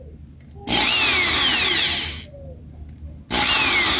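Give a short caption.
Electric drill boring small holes through a cork brake pad backed by a wood block, run in three short bursts with pauses between. The motor whine drops in pitch through each run.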